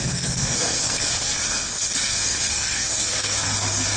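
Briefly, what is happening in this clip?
Water spraying from a garden hose onto an elephant's wet hide during its wash: a steady hiss of running water, with a low hum underneath.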